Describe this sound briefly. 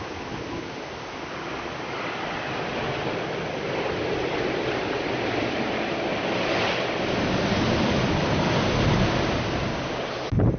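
Ocean surf washing and breaking against volcanic rock, swelling and easing in waves, with wind on the microphone.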